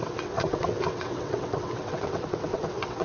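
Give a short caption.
The camera's lens zoom motor, picked up by the camera's own microphone.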